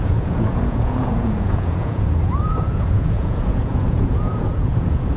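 Wind buffeting the microphone over the steady rush of surf and passing boat engines, with a couple of brief higher-pitched calls about two and a half and four and a half seconds in.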